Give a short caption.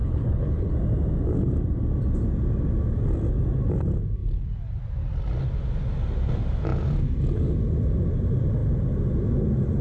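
Semi-truck horns sounding over the steady low rumble of big-rig diesel engines.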